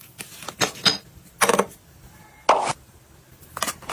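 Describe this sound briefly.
Close-up handling of beauty products and packaging: scattered taps and clicks as items are set down and picked up, with two longer stretches of crinkling and rustling as a kraft cardboard box is opened and a hand cream is unwrapped from its paper box.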